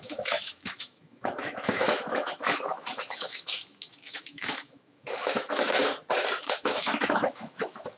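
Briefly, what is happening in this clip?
Cardboard trading-card boxes being opened and plastic-wrapped card packs handled: a dense, irregular run of crackling, crinkling rustles and light knocks.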